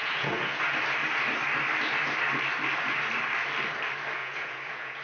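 An audience applauding in a steady burst of clapping that tapers off near the end.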